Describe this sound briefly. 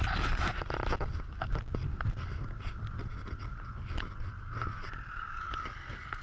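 Dirt-bike engine running steadily under wind buffeting on a helmet-mounted action camera's microphone, with scattered knocks.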